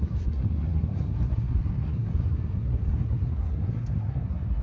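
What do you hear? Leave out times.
Steady low rumble of an N700A Shinkansen running, heard inside the passenger cabin, with a few faint clicks.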